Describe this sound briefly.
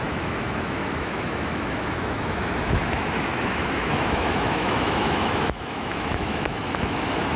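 Fast-flowing stream rushing steadily.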